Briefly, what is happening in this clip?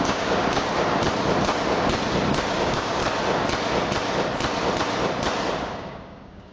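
Rapid semi-automatic rifle fire from a 5.56 mm AR-15 carbine with an 11.5-inch BCM upper and a QSM titanium suppressor.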